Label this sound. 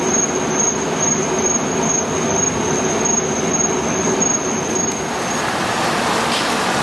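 ambient noise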